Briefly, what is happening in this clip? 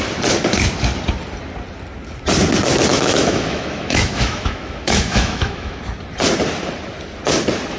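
Aerial fireworks shells bursting in quick succession: about a dozen sharp bangs, each trailing off in an echo.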